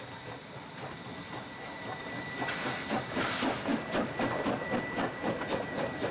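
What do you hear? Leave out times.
NSW 36 class 4-6-0 steam locomotive 3642 working a passenger train as it approaches and passes.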